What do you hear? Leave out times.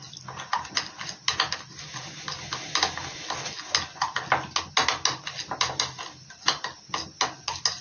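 Ketchup and dry spices being stirred together in a small glass bowl.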